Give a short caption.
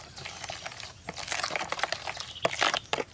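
A metal spoon stirring wet chopped chilies in a plastic bowl, with lime juice squeezed in.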